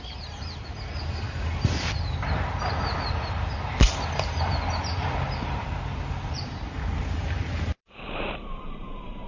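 Small birds chirping in short repeated calls over a low outdoor background, with a single sharp crack about three and a half seconds in, the loudest sound, from a slingshot shot.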